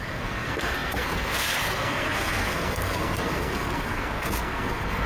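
Metal baking trays knocking and scraping as they are slid into a brick oven, the loudest a short scrape just under one and a half seconds in, over a steady background noise that gains a low rumble near the end.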